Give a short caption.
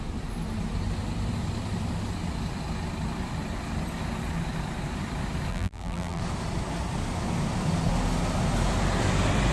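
City bus engine running as the bus pulls away and passes close by.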